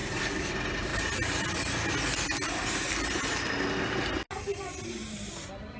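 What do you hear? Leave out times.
Aerosol can of F1 Aeros matte black spray paint hissing steadily as paint is sprayed.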